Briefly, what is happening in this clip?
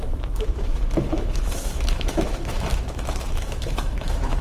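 Soft rustling and scattered light clicks of small handling movements, over a steady low hum.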